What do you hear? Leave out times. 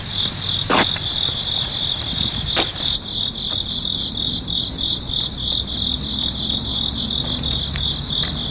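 Crickets chirping steadily in fast, even pulses.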